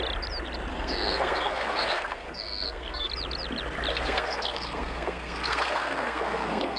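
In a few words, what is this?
birds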